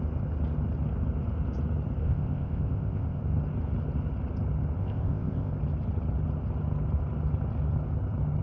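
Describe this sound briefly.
A steady, low engine drone that holds an even pitch and level.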